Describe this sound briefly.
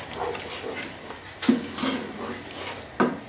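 A spatula stirring and scraping through onions and beef stock in a metal pan.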